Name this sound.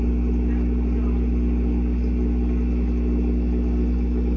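air pump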